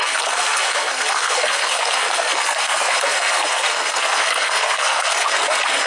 Casting a fishing line by a river
fishing, fish, river